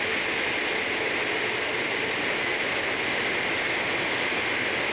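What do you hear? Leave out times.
Small Cessna's piston engine and propeller droning steadily, heard inside the cockpit with a loud rushing hiss.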